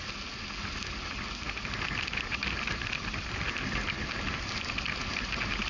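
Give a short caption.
Rolls-Royce Cullinan's tyres rolling over a gravel dirt road, heard close to the front wheel: a steady crunch with a low rumble and many small crackling clicks of loose stones.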